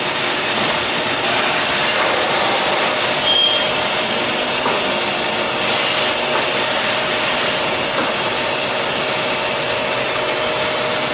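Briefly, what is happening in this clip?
Paper pulp egg tray production line running: a loud, steady machine hiss and hum with a few steady tones.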